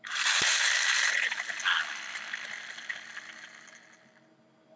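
Pull-back motor of a plastic Hot Wheels Happy Meal toy car whirring as it runs down, with a sharp click about half a second in. The whir is loudest at the start and fades out over about three and a half seconds.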